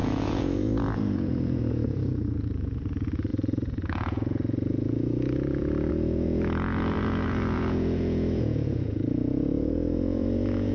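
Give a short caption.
Yamaha ATV engine under way, its revs rising and falling again and again as the throttle opens and closes, with occasional short knocks.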